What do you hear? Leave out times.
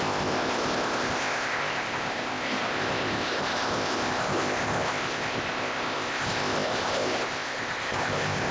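Sea waves breaking and washing on the shore.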